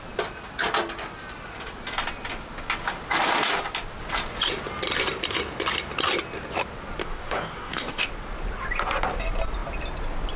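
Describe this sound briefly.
Metal clinks and knocks of a stovetop moka pot's parts and coffee tins being handled and set down on a table.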